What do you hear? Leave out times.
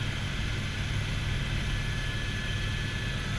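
Helicopter in flight, heard from inside the cabin: a steady low drone of rotor and engine, with a thin steady high tone over it.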